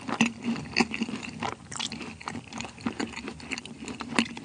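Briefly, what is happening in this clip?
Close-miked biting and chewing of a chocolate shell-shaped macaron, thick with chocolate cream: a steady run of small crisp crunches from the shell and wet mouth clicks.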